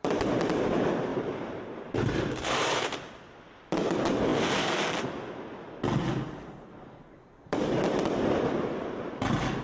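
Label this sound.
fireworks cake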